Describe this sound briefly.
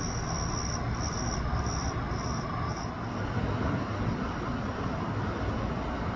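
Crickets chirping.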